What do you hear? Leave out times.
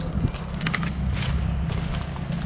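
Footsteps crunching through dry leaf litter and palm fronds, with brush rustling and many sharp crackles over a low rumble on the microphone.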